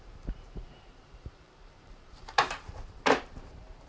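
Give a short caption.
A tarot deck (the Tarot of Dreams) being shuffled by hand.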